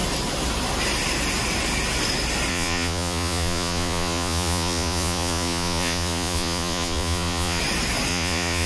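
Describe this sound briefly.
Automated production machinery: a steady low electric hum with scattered light pneumatic clicks.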